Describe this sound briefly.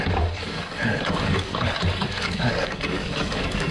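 Gravel bike clattering over a rough trail: a dense, irregular rattle of knocks from the frame and drivetrain over tyre noise.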